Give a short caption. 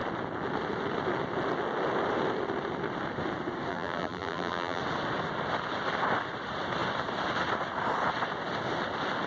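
Wind buffeting a camera microphone on a moving vehicle: a loud, steady, ragged rushing noise with no distinct engine note.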